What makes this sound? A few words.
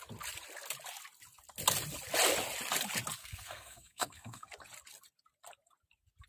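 water splashing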